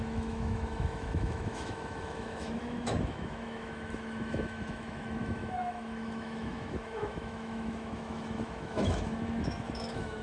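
McNeilus rear-loader garbage truck running its packer cycle: a steady hydraulic whine over the idling diesel engine as the packer blade sweeps the hopper and compacts a Christmas tree. A few sharp knocks sound, the loudest about two and a half and eight and a half seconds in.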